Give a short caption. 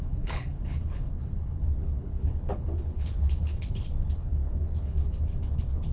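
A road bicycle being handled and wheeled: a few single clicks and knocks.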